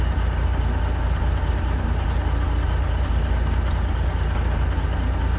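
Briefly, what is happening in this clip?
Diesel farm engines running steadily as a tractor and grain cart unload wheat into a semi grain trailer.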